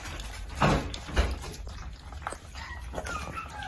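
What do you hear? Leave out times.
Young Australian Shepherd puppies whimpering and squeaking in short, high, rising and falling cries while they feed from a stainless steel pan.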